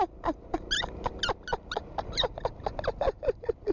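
A person laughing hard: a fast run of short, high-pitched 'ha' sounds, about five a second.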